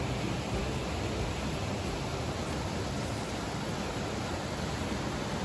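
Rushing water of a mountain stream cascade: a steady, even rush of falling water that cuts in and cuts off suddenly.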